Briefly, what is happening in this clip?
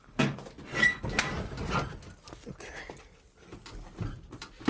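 Sheet-metal casing of a new evaporator coil knocking and scraping against the furnace as it is turned and worked into place.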